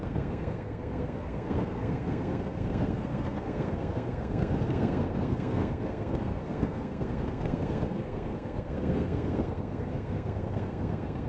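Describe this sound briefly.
Wind rushing over an action-camera microphone on a moving motorcycle, with the Honda Deauville NT650V's V-twin engine running steadily underneath.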